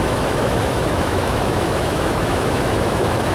Borowskiego, Gorzów Wielkopolski, Polska - Old water dam.
Kłodawka river, the old water dam.